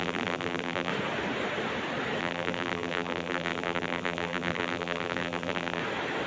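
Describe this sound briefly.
Steady rushing of muddy flash-flood water carrying debris.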